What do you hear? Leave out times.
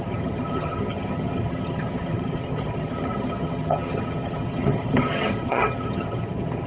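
Close-miked eating sounds: soft squishy chewing and mouth clicks over a steady low hum. A few small knocks of a fork on a plate come later.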